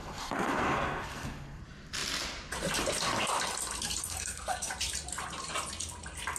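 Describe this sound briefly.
Packaging rustling as shower fittings are unpacked.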